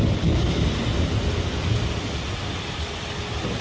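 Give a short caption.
Heavy rain pouring steadily in a thunderstorm.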